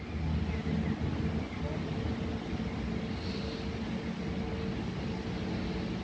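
Diesel railcar's engine running as a steady low drone with a faint held whine while the train pulls away.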